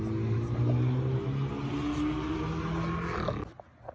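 A car engine running close by, cutting off suddenly near the end.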